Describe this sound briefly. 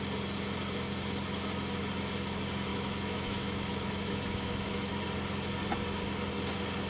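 Steady machine hum.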